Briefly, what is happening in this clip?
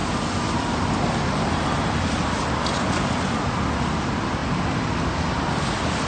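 Steady city street noise: road traffic running by, an even rush with no breaks.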